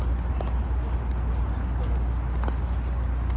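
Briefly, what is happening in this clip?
Pickleball paddles hitting plastic balls: scattered sharp pops at an irregular pace, several overlapping from different courts, over a steady low rumble.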